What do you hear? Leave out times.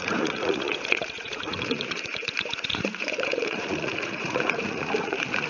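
Water gurgling and sloshing around an underwater camera while snorkeling.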